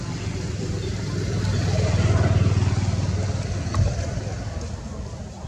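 A motor vehicle passing by: engine rumble and road noise swell to a peak about halfway through and fade away again, with people's voices in the background.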